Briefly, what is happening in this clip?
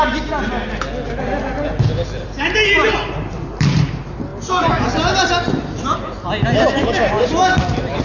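A football kicked on an artificial-turf pitch: three sharp thuds of the ball.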